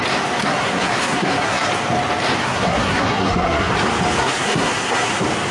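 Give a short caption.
Factory wire-processing machinery running.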